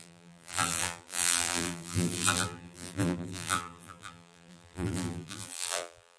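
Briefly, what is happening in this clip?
Irregular rustling and scraping from handling food: wooden chopsticks picking at steamed fish on a steel platter while a rice-paper wrap with herbs is handled, in several short bursts.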